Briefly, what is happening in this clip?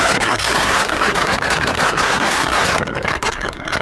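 Strong, gusting storm wind blasting the action camera's microphone, with driving rain, as one loud continuous rush.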